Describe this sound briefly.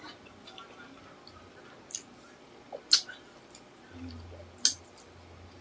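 Close-up eating sounds of people chewing and sucking on chicken feet adobo, with scattered sharp mouth clicks.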